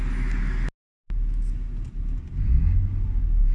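Aftermarket Hart electric fuel pump running in a BMW E39's open fuel tank: a steady low hum with a faint high-pitched squeal. After a short cut, a low vehicle rumble is heard inside the car cabin, growing louder about two and a half seconds in.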